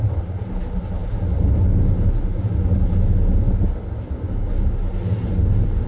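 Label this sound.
ship engine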